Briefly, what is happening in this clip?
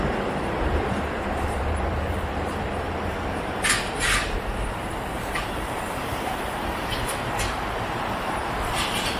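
City street ambience: a steady low rumble of traffic and urban noise.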